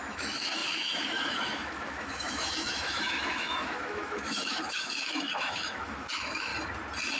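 Wood lathe spinning a wooden spindle while a hand-held turning chisel cuts grooves into it. The scraping hiss of the tool on the wood comes and goes in several short cutting passes over the lathe's steady low hum.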